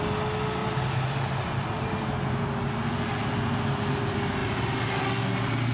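Walkera V450D03 electric RC helicopter in flight: its brushless outrunner motor and rotor give a steady whine that wavers slightly in pitch, with a lower hum beneath.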